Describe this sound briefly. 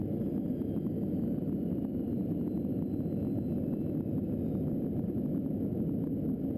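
Steady, loud drone of a Beechcraft King Air 300's twin turboprop engines and propellers, heard inside the cockpit in flight.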